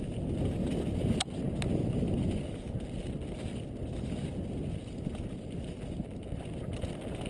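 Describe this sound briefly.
Wind buffeting a helmet-mounted camera during a fast downhill mountain-bike descent, mixed with the rattle of the bike and its tyres over a rough dirt trail.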